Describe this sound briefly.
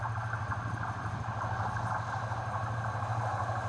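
Bangladesh Railway diesel-electric locomotive passing close through a station without stopping.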